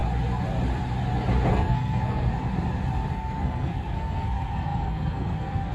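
JR West 207 series commuter train running at speed, heard from inside the carriage: a steady low rumble of wheels and running gear with a steady thin whine. It swells briefly about two seconds in.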